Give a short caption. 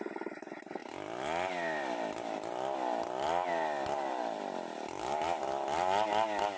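Two-stroke chainsaw ripping a mountain matoa hardwood log lengthwise.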